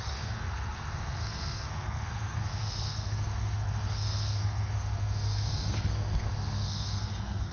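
Insects calling in the creekside woods: a steady high-pitched trill with a second, pulsing call repeating about every second and a quarter, over a steady low rumble.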